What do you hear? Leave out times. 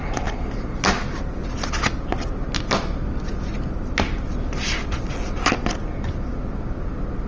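Rigid plastic toploader card holders clicking and sliding against each other and the tabletop as they are picked up and gathered into a stack, with scattered sharp clicks.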